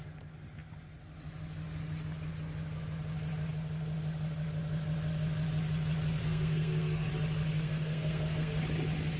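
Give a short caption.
Chevrolet pickup-based tow truck's engine idling.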